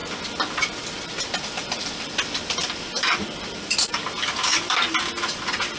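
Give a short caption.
Irregular light knocks, taps and clicks of thin plywood boat panels and hand tools being handled and fitted by hand, with a few sharper knocks standing out.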